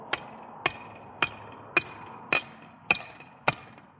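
Hammer blows driving a trap anchor stake into the riverbank, eight strikes at a steady pace of a little under two a second, each with a brief ring. The stake is being driven until it is set tight.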